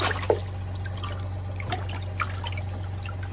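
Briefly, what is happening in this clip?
Water splashing in an ice-fishing hole as a walleye is lifted out by hand.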